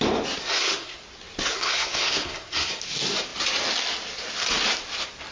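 Polyethylene foam packaging inserts being handled and lifted, rubbing and creaking in irregular bursts, after a knock at the start as a metal part is set down on the wooden table.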